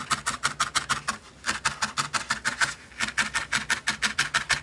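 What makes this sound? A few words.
felting needle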